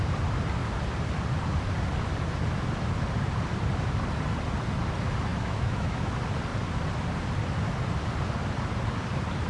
This is a recording of a forest in the Área costera protegida Punta Curiñanco. I used Sennheiser MS microphones (MKH8050 MKH30) and a Sound Devices 633.